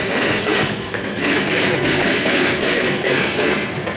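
Freight train of coal hopper cars rolling past at close range, its steel wheels clacking over the track in a quick repeating rhythm, with the steady rumble and rattle of the passing cars underneath.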